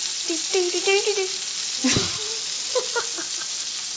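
Burger patty sizzling steadily in a cast iron skillet, overlaid with quick runs of short, high, squeaky pitched chirps and a single thump about two seconds in.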